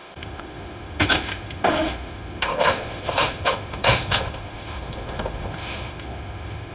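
Brass quick-connect air coupler and hose fitting clinking and clicking as they are snapped onto a compressor's pressure-gauge tee. It is a run of about a dozen sharp metallic clicks with a short ring, the loudest about three and four seconds in.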